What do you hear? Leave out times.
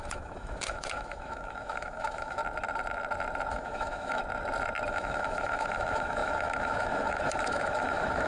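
Wind and road rumble on a bicycle-mounted dashcam's microphone while riding, under a steady whine.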